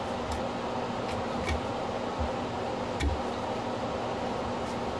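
A few sharp metallic clicks and taps of hand tools and parts against a motorcycle engine crankcase, the loudest about three seconds in, over a steady background hum.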